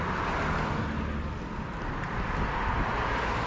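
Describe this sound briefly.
Wind rushing over the microphone of a bike-mounted camera on a fast road ride, with tyre and road noise underneath. The rush swells and fades several times.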